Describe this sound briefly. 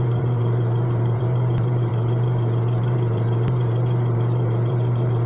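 A steady low hum.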